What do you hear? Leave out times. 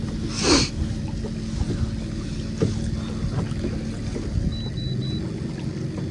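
Open-water ambience around a fishing boat.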